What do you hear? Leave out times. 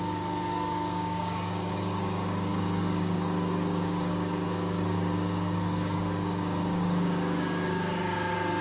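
3 kW electric hydraulic hose crimping machine's motor and pump running with a steady mains hum.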